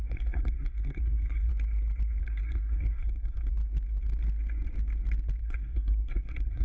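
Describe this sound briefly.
Mountain bike riding fast over rough dirt singletrack, picked up by an action camera: heavy wind rumble on the microphone with constant rattling and clicking from the bike as it bounces over the trail.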